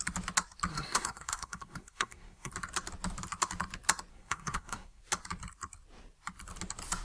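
Typing on a computer keyboard: a quick, uneven run of keystroke clicks as a short sentence is typed.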